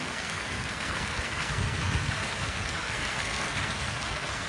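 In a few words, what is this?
rain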